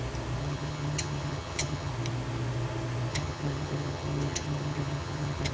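Small slide switches on an FPGA development board being flipped by fingers: about six short, sharp clicks at uneven intervals over a low steady hum.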